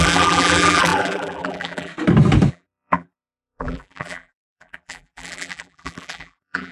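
Hair dryer switched on briefly to dry freshly airbrushed paint on a lure: its motor whine rises as it spins up, then it blows steadily for about a second and a half before it is switched off and winds down. After that come a few faint clicks and knocks of handling.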